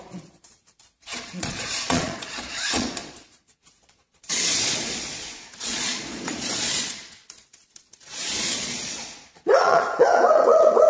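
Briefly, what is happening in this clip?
A dog barking, in several short stretches that are broken by abrupt cuts.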